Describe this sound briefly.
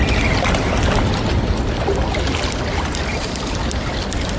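Spinning fishing reel being cranked to bring in the line, a fast, even ticking whir, over wind rumbling on the microphone.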